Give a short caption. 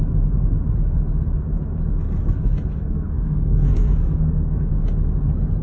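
Car driving at steady speed, heard inside the cabin: a continuous low rumble of road and tyre noise, with scattered faint ticks.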